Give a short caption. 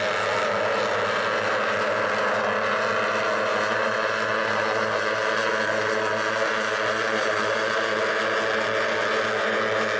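A pack of C Racing Hydro outboard hydroplanes running at speed together: several two-stroke racing outboard engines with their notes overlapping into one steady, continuous drone.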